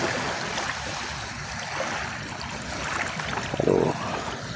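Small, gentle sea waves lapping and washing over a shell-gravel shoreline, a soft, even wash.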